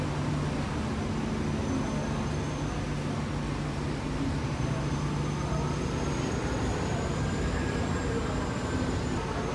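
Steady low drone of ferry engines and machinery, an unchanging hum under a constant wash of noise.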